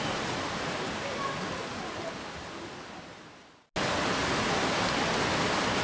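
Steady noisy hubbub of a crowded railway platform, with no distinct event standing out. It fades away to silence about three and a half seconds in, then cuts back in abruptly at full level.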